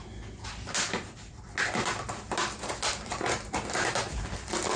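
Knife cutting through and pulling back the plastic film on a tray of mince: a run of sharp crinkling crackles, starting about a second in.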